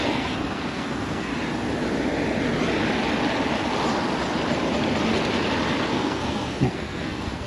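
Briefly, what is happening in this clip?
Miniature steam traction engines running along a wet road among traffic, with a few faint ticks.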